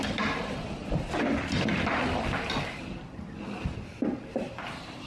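Scraping and scuffing with several sharp knocks as a puppy tugs and drags a rubbery tube toy across a laminate floor against the base of a kitchen cabinet.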